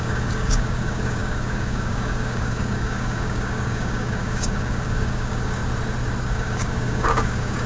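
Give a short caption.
A steady low mechanical hum, like a small motor or fan running, with a few faint clicks scattered through it.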